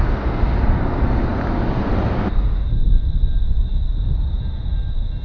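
Rural outdoor ambience: a broad rushing noise that cuts off abruptly about two and a half seconds in, leaving a low wind rumble and a steady high-pitched insect drone.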